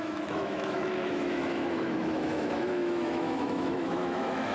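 Micro 600 sprint cars running on a dirt oval, their 600 cc motorcycle engines heard together as several wavering engine notes over a steady noise, one note sinking slightly near the end as a car passes close.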